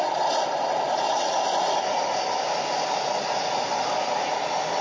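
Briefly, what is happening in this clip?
Radio-controlled Peterbilt-style model semi tractor driving slowly, with a steady engine-like running sound.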